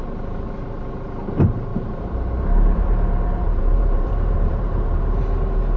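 A car driving slowly, heard from inside its cabin: a steady low engine and tyre rumble, with a single thump about one and a half seconds in, and the rumble getting louder from about two and a half seconds in.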